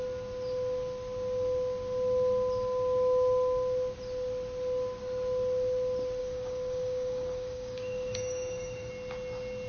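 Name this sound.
tuning fork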